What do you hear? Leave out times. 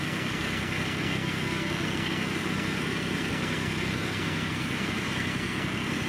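Riding garden tractor engine running steadily as the tractor drives along slowly.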